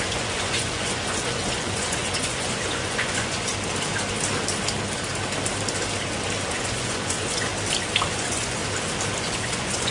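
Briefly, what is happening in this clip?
Steady rain falling on leaves and wet stone steps, a dense hiss full of small drop ticks.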